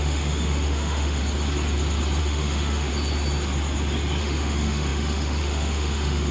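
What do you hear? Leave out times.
Diesel engine of a hydra mobile crane running steadily with a low hum while the crane holds a generator set on its hook.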